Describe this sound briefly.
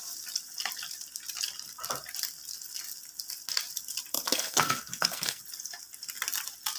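Slices of Spam sizzling and crackling in hot oil in a frying pan, with spatula scrapes.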